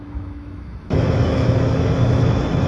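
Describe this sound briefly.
Freight train running past with a steady loud rumble and clatter of steel wheels on rail.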